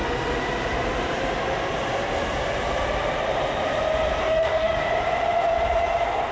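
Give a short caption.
N700S Shinkansen train pulling away, its traction motors and inverters whining in several tones that climb slowly in pitch as it gathers speed, over a low rumble.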